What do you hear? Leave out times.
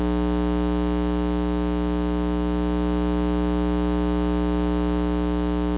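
Steady electrical mains hum with a buzzy edge, unchanging in pitch and level, with no other sound heard over it.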